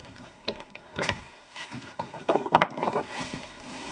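Drawknife shaving wood on a wooden shaving horse: several short scraping strokes as shavings are pulled off the workpiece, with a couple of sharp wooden clicks about two-thirds of the way in.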